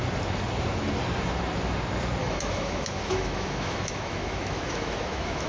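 Kitchen scissors snipping through a mantis shrimp's shell: a few sharp clicks between about two and a half and three and a half seconds in, over a steady background noise.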